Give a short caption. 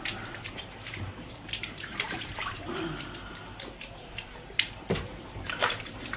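Liquid pouring and splashing onto a tiled floor as the acid is tipped out of a lead-acid battery through its filler holes.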